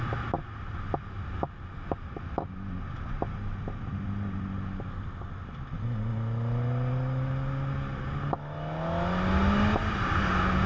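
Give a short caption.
Suzuki sport bike engine heard from on the bike.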